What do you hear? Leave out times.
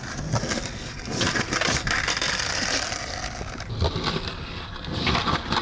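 Skateboard wheels rolling on rough concrete, with repeated sharp clacks and knocks as the board strikes the pavement and curb during tricks.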